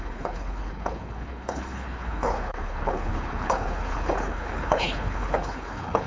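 Footsteps on a hard floor at a steady walking pace, about one and a half steps a second, over a steady low hum. A few sharp high clicks come near the end.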